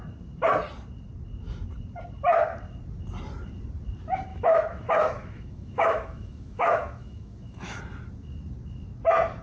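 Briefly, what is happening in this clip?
A dog barking repeatedly.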